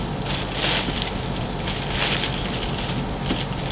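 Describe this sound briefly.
Clear plastic packaging wrap crinkling and rustling in irregular bursts as it is pulled and pushed off a scooter's handlebar.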